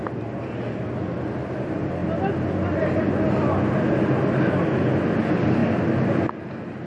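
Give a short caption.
Fire-apparatus engines running steadily, with indistinct voices.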